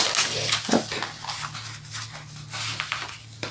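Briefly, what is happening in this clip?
Clear protective film being peeled back from the glue-coated surface of a diamond painting canvas: scattered light crackles and rustles as the plastic comes away from the adhesive.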